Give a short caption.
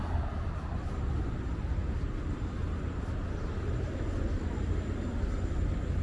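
Street traffic: a steady low rumble of cars.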